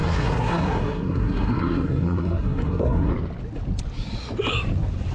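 Low, steady engine drone with wind on the microphone, which fades about three seconds in. Short knocks and splashes of water follow.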